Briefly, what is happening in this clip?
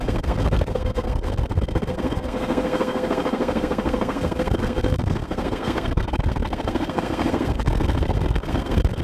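Columbia 107-II Vertol tandem-rotor helicopter hovering with a sling-load long line: the rapid chop of its two rotors runs over a steady high whine from its twin turbine engines.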